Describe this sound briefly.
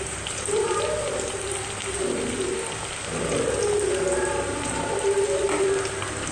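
Nimki pastries deep-frying slowly in oil on a low flame, a steady fine crackle of small pops as a slotted steel spoon turns them.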